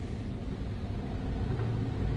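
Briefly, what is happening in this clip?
Toyota 8FG50U forklift's propane engine idling steadily.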